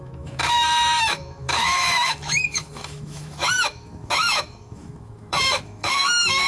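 Rear drum brake shoes of a small two-wheeler squealing in about eight short squeals of differing pitch, some held steady and some sliding up and down, as the brake is pressed and let off in bursts to play a tune on the squeal. A faint low hum runs beneath.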